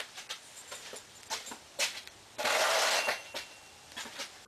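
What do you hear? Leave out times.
Scattered clicks, knocks and clunks of someone moving about and handling things in a garage.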